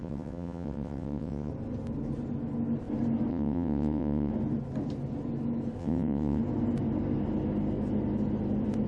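Tour bus engine and road noise heard from inside the moving bus: a steady low drone with a hum, a little louder from about two and a half seconds in.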